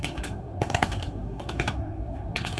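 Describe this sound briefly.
Fast, steady typing on a Tofu65 mechanical keyboard fitted with stock FFF switches, a brass plate and black PBT keycaps: a dense stream of key clicks and bottom-outs.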